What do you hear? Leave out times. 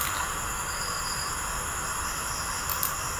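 Steady hiss of the recording's background noise, with a faint high steady whine and a couple of faint clicks.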